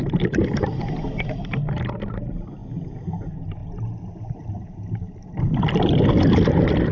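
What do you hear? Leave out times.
Underwater breathing of a scuba diver through a regulator.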